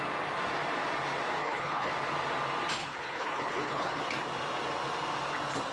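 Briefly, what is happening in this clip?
Metal lathe running and cutting, turning metal off the crankshaft's flywheel to bring it into balance. It runs as a steady noise with faint steady tones and a couple of sharp clicks.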